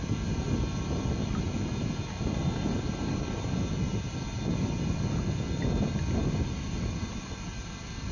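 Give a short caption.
Wind buffeting an outdoor camcorder microphone.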